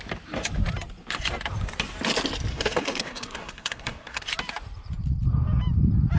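Clicks and rustling as gear and shotgun shells are handled, with geese honking faintly near the end.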